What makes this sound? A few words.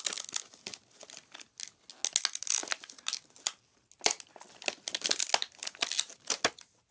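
plastic packaging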